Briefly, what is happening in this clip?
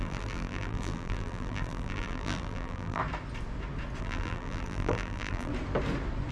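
Chopsticks and a porcelain rice bowl clicking now and then as someone eats: a few short sharp taps spread through, over a steady low rumble of restaurant room noise.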